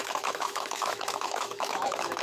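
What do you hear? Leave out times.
Hooves of several horses clopping quickly on an asphalt road as they move at a brisk gait, making a busy, overlapping clatter. A steady engine hum runs faintly underneath.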